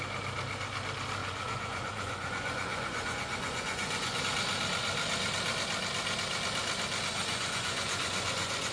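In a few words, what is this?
diesel engine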